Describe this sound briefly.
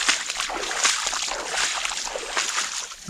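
Hiker's boots sloshing and splashing through standing water on a flooded trail, step after step.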